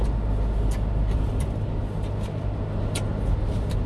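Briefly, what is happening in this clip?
Steady engine drone and tyre and road noise heard from inside the cab of a 1-ton box truck cruising at expressway speed.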